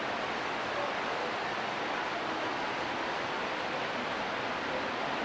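A loud, steady rushing noise with no breaks or distinct strikes, covering the room sound.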